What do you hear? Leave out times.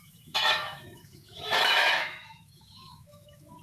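Thick tomato-onion masala gravy bubbling and sizzling in a kadhai on a gas burner over a low steady hum, stirred with a wooden spatula.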